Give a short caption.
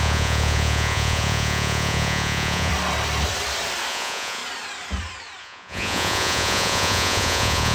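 Power saw cutting through wooden battens, running steadily.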